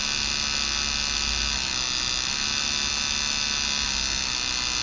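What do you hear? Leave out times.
Steady electrical hum with many overtones from the powered FAC-1 lambda control unit's bench setup.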